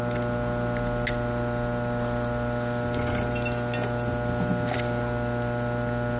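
Steady mains electrical hum with a stack of overtones, with two faint clicks, one about a second in and one about four and a half seconds in.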